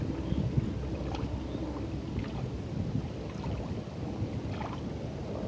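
Small waves lapping against a lakeshore, with a low rumble of wind on the microphone and a few soft splashes scattered through.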